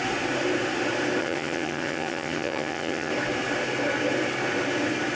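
MakerBot Replicator 2 3D printer running a print: its stepper motors whir in shifting tones as the extruder head travels, over the steady hiss of the extruder's cooling fan.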